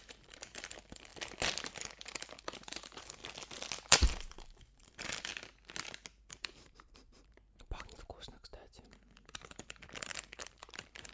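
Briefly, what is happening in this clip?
Thin plastic sausage packet being torn open and crinkled by hand, in irregular crackly spells.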